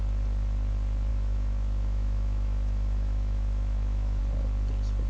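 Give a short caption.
Steady electrical mains hum at 50 Hz and its overtones, with a faint hiss, running unchanged throughout.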